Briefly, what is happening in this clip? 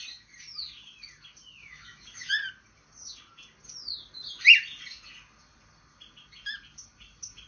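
Cockatiel calling.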